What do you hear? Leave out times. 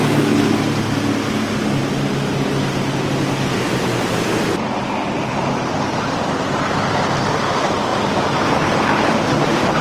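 Outboard-powered boats running fast through rough inlet water.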